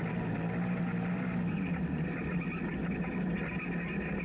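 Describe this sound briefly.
Polaris RZR side-by-side's engine running hard at speed, heard from inside the cockpit, its note steady with a couple of brief dips.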